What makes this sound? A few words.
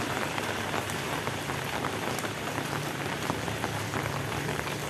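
rain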